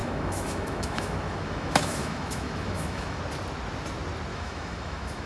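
Tennis rally: a racket strikes the ball with one loud, sharp pop about one and a half seconds in, and fainter pops of distant strokes and bounces come and go. A steady low rumble runs underneath.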